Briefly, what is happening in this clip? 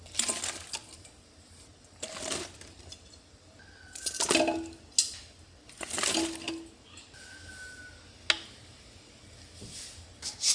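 Ingredients tipped into a stainless pressure cooker, with scattered clinks and knocks of a steel bowl and wooden spoon against the pot.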